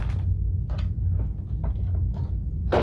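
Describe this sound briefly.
Vacuum cleaner running with a steady low hum while bits of crunchy debris click, crackle and rattle irregularly as they are sucked up.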